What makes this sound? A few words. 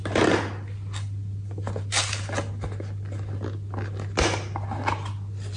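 plastic wrapper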